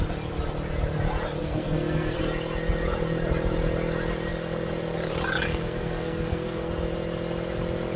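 Motorcycle engine running at a steady cruising speed, with wind rumble on the microphone.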